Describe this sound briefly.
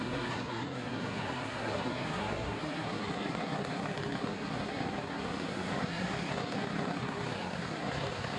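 A Douglas Dakota's two Pratt & Whitney R-1830 Twin Wasp radial engines idling steadily on the ground, propellers turning.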